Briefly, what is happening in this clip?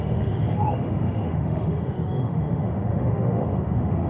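Congested road traffic of cars, buses, autorickshaws and motorbikes, a steady low rumble of idling and crawling engines.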